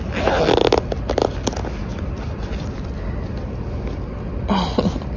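Zipper on a soft mesh pet carrier being pulled open in a couple of quick rasping strokes, with the fabric rustling, over a steady low hum. A brief voice-like sound falls in pitch near the end.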